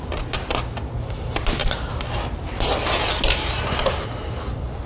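Knitted fabric on metal-tipped circular needles being laid out and smoothed flat on a tabletop: soft rubbing and brushing of the fabric, with a few light clicks from the needles near the middle.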